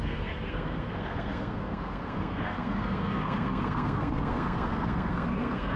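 Busy city street ambience: passersby talking and traffic noise, a little louder around the middle.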